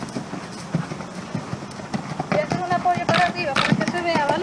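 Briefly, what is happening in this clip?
Hoofbeats of a ridden horse trotting on arena sand, a dense run of soft clip-clops.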